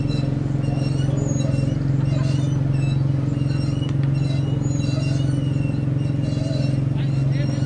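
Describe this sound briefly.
Outdoor ambience at a cricket ground: a steady low hum, with frequent short high chirps and faint distant voices over it.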